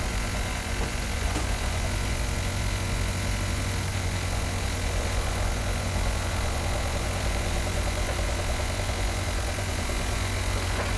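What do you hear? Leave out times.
Dirt and stones rattling and sifting through the wire-mesh screen of a homemade grizzly screener, which a shaker motor vibrates, over the steady running of an engine.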